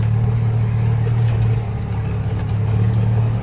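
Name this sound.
golf cart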